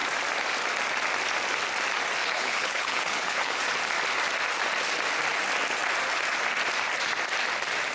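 Concert audience applauding steadily.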